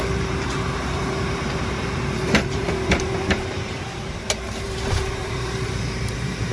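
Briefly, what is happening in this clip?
A John Deere S660 combine's diesel engine running steadily, with a constant whine over the low rumble.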